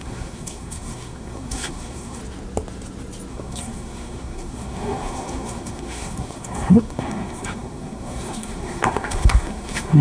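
Small laser-cut wooden model pieces being handled and pressed into place: scattered soft clicks and taps. A brief low vocal sound comes about two-thirds through and again just before the end.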